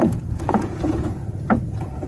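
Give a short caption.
Fishing net being hauled in by hand over the bow of a wooden outrigger boat.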